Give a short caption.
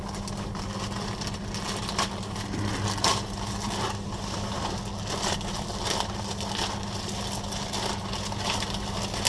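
Plastic courier bag crinkling and rustling as it is cut and torn open and the plastic-wrapped clothes inside are handled, with a few sharp clicks among the crinkles. A faint steady low hum runs underneath.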